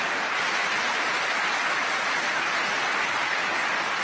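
Steady applause from an indoor arena crowd at a badminton match, an even wash of clapping that neither builds nor fades.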